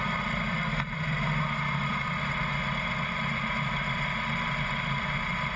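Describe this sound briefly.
Harley-Davidson Heritage Softail's V-twin engine running at steady cruising speed, heard from a camera mounted low by the front wheel, under a steady haze of wind and road noise.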